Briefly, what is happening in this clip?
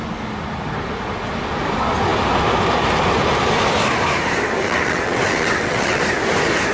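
Amtrak Acela high-speed electric train passing at speed. A rush of noise builds as it approaches.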